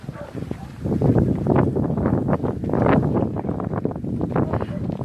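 Footsteps crunching on a gravel road, getting louder about a second in, with people talking in the background.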